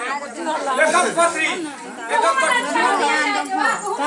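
Several people talking over one another, in overlapping chatter.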